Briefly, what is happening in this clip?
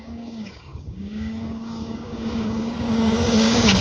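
Rally car at speed on a gravel stage, coming closer and growing steadily louder.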